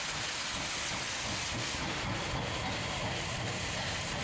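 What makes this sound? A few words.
steam locomotive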